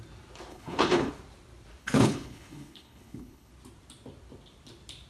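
Handling noise of a compound bow and tools at a metal tool chest: two short clattering knocks about a second apart, then a few lighter clicks.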